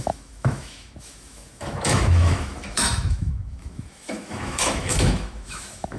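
Interior panelled door opened by its knob and shut again: latch clicks and thuds. The loudest stretches come about two and five seconds in.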